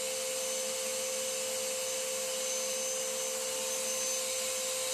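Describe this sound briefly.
Vacuum cleaner running, its hose nozzle held over a PS3 Super Slim's casing to suck out dust: a steady whine over a rush of air.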